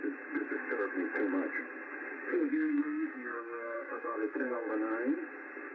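A radio amateur's single-sideband voice signal on the 21 MHz band, received and demodulated by a software-defined radio. It is continuous talking heard through a narrow audio passband with no bass and no treble, so it sounds thin and radio-like over a steady hiss of band noise.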